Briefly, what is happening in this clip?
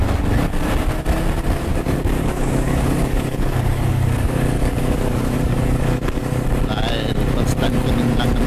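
Motorcycle engine running at a steady cruise while riding, under heavy wind rumble on the microphone.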